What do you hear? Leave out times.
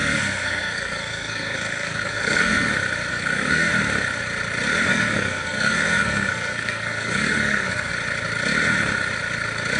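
Dirt bike engine running, its pitch rising and falling again and again under a steady hiss.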